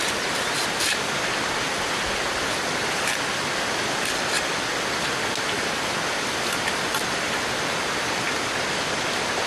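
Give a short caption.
A steady outdoor hiss with scattered short rustles and snaps.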